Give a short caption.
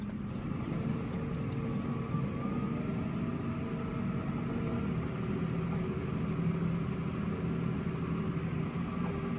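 Tractor engine running steadily, heard from inside the cab.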